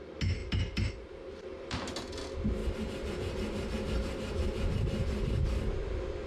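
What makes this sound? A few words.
chipping hammer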